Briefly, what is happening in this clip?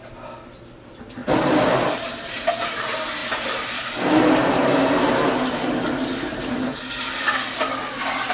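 Kitchen tap running into a sink while a pot and dishes are rinsed.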